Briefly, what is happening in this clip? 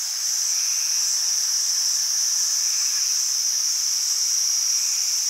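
Night insect chorus of crickets and other insects.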